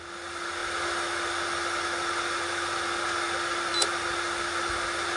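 Plug-in Handy Heater's small fan blowing steadily with a light hum, with a short beep about three and a half seconds in. After switch-off the heater keeps its fan running to blow the stored heat out before it shuts itself off.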